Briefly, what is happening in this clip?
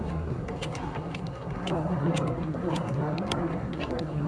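Indian fruit bat (flying fox) chomping and chewing fruit: a run of quick, irregular wet smacking clicks over a steady lower mouth sound.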